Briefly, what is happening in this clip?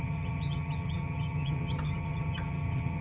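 Newly hatched chicks peeping in scattered clusters of short, high cheeps over the steady hum of an egg incubator, with a few sharp clicks.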